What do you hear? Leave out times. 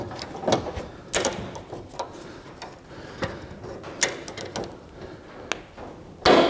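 A few sharp metal clicks and knocks of clamps being fitted to a steel chassis rail, spaced irregularly.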